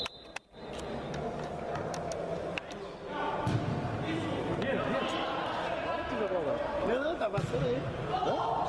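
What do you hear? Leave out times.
Players' and spectators' voices calling out in an indoor sports hall, with the thuds of a football being kicked and bouncing on the pitch echoing around the hall.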